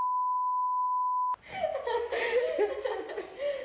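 Television colour-bar test tone: a steady single-pitch beep about a second and a half long that cuts off abruptly, followed by people talking and laughing.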